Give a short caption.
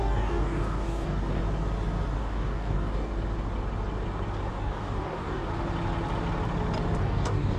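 2021 Komatsu HM400-5 articulated haul truck's diesel engine idling steadily.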